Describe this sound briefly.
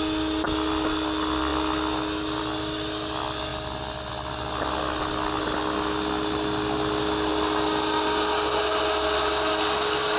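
Align T-Rex 500 electric RC helicopter in flight: the steady, high-pitched whine of its motor and rotor, swelling and fading as the helicopter moves nearer and farther.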